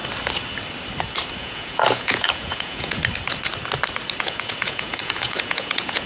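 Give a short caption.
Knife being batoned down through a dry cottonwood limb along its natural crack to split it: scattered sharp wooden knocks and cracks.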